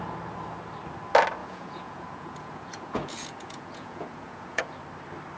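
A few sharp metallic clicks and clinks of hand tools and small parts being handled at a small engine's valve cover, the loudest about a second in, over a faint steady background hiss.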